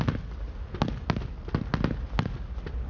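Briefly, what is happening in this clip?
Aerial fireworks shells bursting in a dense, unbroken barrage.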